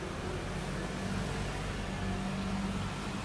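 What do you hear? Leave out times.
Taiwan Railways electric train approaching along the tracks: a low rumble that grows slowly louder.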